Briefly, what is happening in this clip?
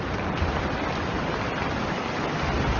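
Steady hiss and splatter of water jets from an arched walk-through fountain.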